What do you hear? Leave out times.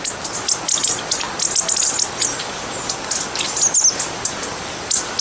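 A flock of small songbirds twittering: many short, thin, high-pitched chirps in quick irregular runs, with brief lulls.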